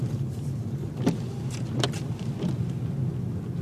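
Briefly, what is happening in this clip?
Volkswagen Jetta driving through snow: a steady low engine and road drone, broken by a few short, sharp knocks.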